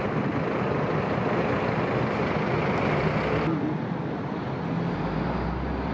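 Steady road traffic noise from passing cars. The sound changes abruptly about three and a half seconds in, and a low rumble comes in near the end.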